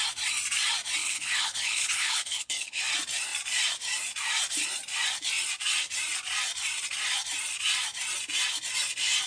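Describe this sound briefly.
Kitchen knife blade being sharpened on a whetstone: steady, rapid back-and-forth scraping strokes of steel on stone.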